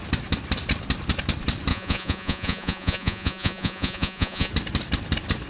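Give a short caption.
1954 AKITU Type 2MB 3 hp oil and diesel-fuel stationary engine, a single-cylinder Japanese farm engine, running steadily with even, regular exhaust beats.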